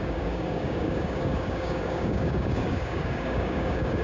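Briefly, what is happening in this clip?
Diesel engine of heavy earthmoving machinery running with a steady low rumble.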